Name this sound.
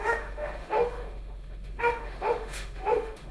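dog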